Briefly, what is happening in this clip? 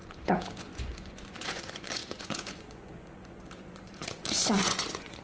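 Small plastic packet of water beads crinkling in the hands in short, scattered crackles as the beads are shaken out of it.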